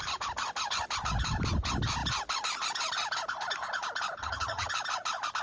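American red squirrel chattering at a rival: a rapid, steady rattle of clicks, the species' aggressive territorial call.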